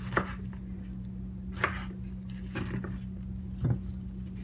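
Kitchen knife cutting tomatoes into quarters on a cutting board: about five separate knocks of the blade on the board, roughly one a second. A steady low hum runs underneath.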